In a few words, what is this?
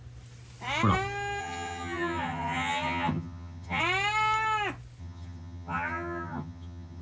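cat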